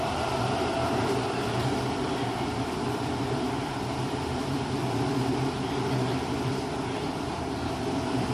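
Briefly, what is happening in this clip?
Interior running sound of a Tokyo Metro 05 series subway car with Mitsubishi IGBT-VVVF traction equipment.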